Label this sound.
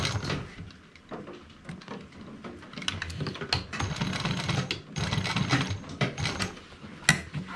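sewing machine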